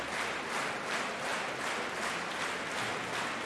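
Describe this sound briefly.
Large concert audience applauding, the clapping falling into a steady rhythm in unison.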